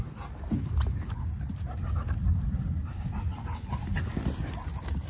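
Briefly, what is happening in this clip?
American bully dogs moving about on grass, panting.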